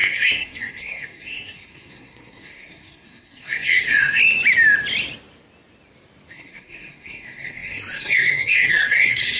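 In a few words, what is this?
bird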